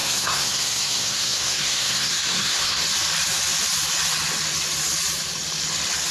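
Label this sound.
frying food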